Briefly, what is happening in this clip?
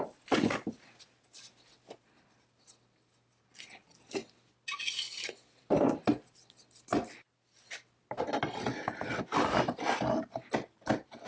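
Cast-iron and steel parts of a Foley Model 61 saw filer being handled and fitted together.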